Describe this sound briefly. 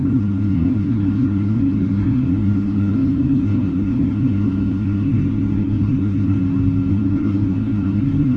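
Steady drone inside a jet airliner's cabin as it taxis: a strong, unchanging hum from the engines over a low rumble, with fainter high tones above.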